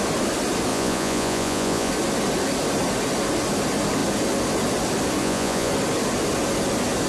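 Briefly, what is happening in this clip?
Steady cabin noise inside a WC-130J Hercules turboprop in flight: an even, unbroken rush of engines, propellers and airflow, with a faint steady tone running through it.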